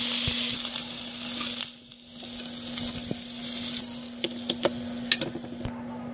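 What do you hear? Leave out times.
Bone-in steaks sizzling in hot oil in a frying pan, a dense steady hiss over a low steady hum.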